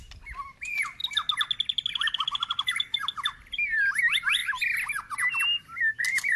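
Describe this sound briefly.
White-rumped shama singing a long, unbroken string of varied phrases: sliding whistles, fast trills and bursts of rapid clicking notes, switching from one phrase to the next with hardly a pause.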